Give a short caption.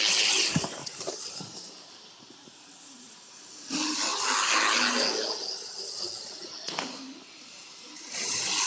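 N-gauge model train running fast around a small loop of track.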